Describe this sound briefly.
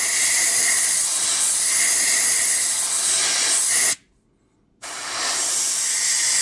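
Iwata Eclipse airbrush spraying paint: a steady hiss of air and atomised paint.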